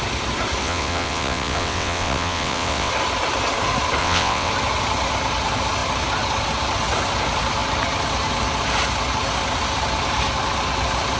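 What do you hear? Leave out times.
Diesel engines of heavy construction machinery, a tracked excavator and trucks, running steadily with a constant whine.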